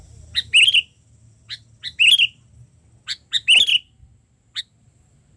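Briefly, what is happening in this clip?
Albino sooty-headed bulbul (kutilang) calling.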